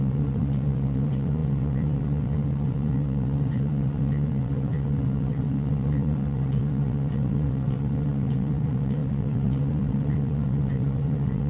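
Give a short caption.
Lampworking bench torch burning steadily, a constant low hum and rumble with faint scattered ticks above it.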